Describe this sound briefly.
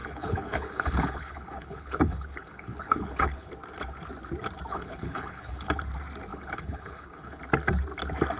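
Seabird Discovery sea kayak being paddled: water splashing and dripping off the paddle blades against the hull.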